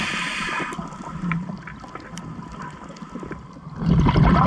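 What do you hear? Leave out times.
Scuba diver breathing through a regulator underwater.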